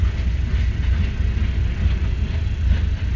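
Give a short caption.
Freight train of covered grain hopper cars rolling past.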